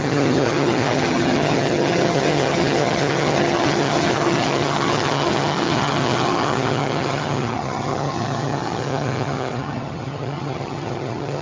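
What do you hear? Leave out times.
Dirt late model race cars' V8 engines racing around a dirt oval, the sound swelling and fading as the cars pass.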